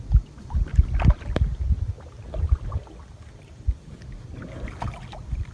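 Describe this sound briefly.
Inflatable kayak on open water: water lapping against the hull with irregular low thumps from the boat.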